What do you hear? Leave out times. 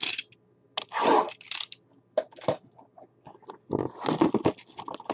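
Plastic wrapping being torn and crinkled off a sealed box of 2013 Panini Prominence football cards, in irregular rustling bursts with small clicks.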